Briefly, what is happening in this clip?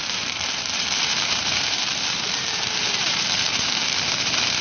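Long hanging strings of Chinese firecrackers going off, several strings at once, in a dense, unbroken crackle of rapid small bangs.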